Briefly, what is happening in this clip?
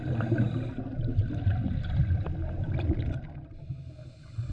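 Scuba divers' exhaled air bubbling from their regulators, heard underwater.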